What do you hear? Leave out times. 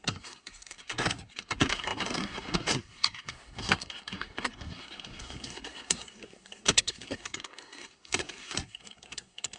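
Plastic centre-console trim being pried loose with a thin plastic card: scraping as the card slides under the gear-selector surround, with irregular sharp clicks and knocks as the trim's retaining clips give.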